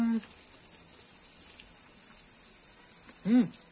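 A man makes two short closed-mouth 'mm' sounds while chewing food, one at the start and a briefer one about three and a half seconds in. A steady faint high hiss runs underneath.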